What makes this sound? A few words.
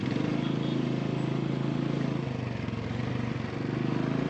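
motorcycle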